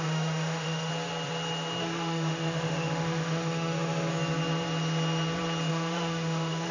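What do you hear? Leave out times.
Festool random orbital sander with dust extraction running steadily on an epoxy resin and wood tabletop, a constant hum with a thin high whine.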